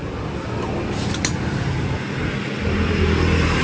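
A motor vehicle engine running and growing louder, with a single sharp click about one and a half seconds in.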